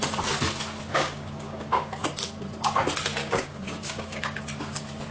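Irregular crinkling and clicking of paper and plastic packaging as an instant rice-noodle cup's lid and seasoning sachet are peeled and torn open, mixed with eating noises.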